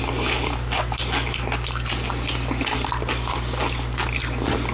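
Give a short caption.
Close-miked chewing of crunchy fried food, an irregular run of sharp crunches and wet mouth clicks over a faint steady low hum.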